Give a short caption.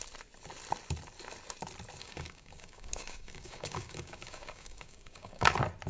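Reformed gym chalk bars being crushed and crumbled by hand: a continuous dry, crunchy crumbling and crackling of pressed chalk and powder.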